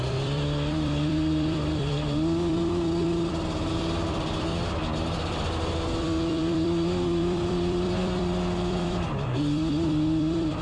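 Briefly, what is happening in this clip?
Yamaha Banshee quad's two-stroke parallel-twin engine running on throttle, its pitch wavering up and down.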